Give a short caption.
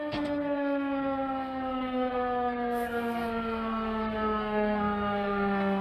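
Outdoor civil-defense warning siren sounding its first-Tuesday-of-the-month test.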